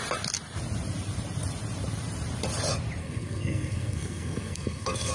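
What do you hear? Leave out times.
A metal ladle scraping and knocking against an aluminium kadai as thick, sticky carrot halwa is scooped out into a bowl, with a series of sharp clinks over a low steady background.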